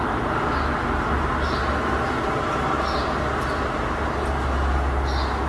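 Steady outdoor background rumble with faint, high bird chirps every second or so.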